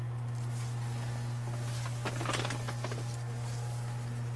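Rustling as a hand pushes through pepper plant leaves, a short crackly burst about two seconds in, over a steady low hum, with a single click at the very end.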